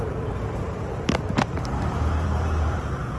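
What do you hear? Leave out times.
Road traffic passing on a city street: a steady rumble of vehicle engines and tyres.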